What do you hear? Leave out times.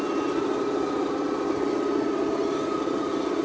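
Electric motors and gear drives of RC scale crawler trucks whining steadily as they crawl along at an even speed.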